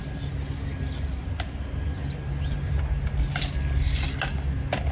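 Boards and hand tools being handled on a wooden sawhorse: short scratchy scrapes and a few sharp clicks, the loudest about four seconds in, over a low steady rumble.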